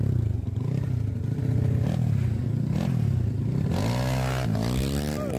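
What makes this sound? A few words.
motorcycle engine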